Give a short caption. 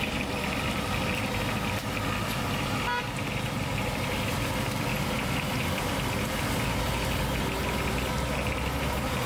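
Steady street traffic: motorbike and car engines running and idling, with no voices.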